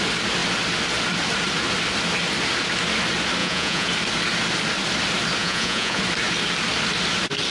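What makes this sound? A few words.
frying fish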